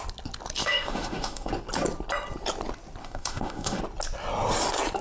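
Mouth sounds of a person eating rice soaked in pork rib soup: wet chewing and smacking, with many irregular clicks.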